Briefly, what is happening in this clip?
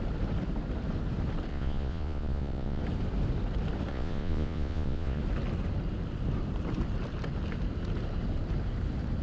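Wind rushing over an action camera's microphone as a mountain bike rolls fast down a grassy moorland trail, a steady low rumble.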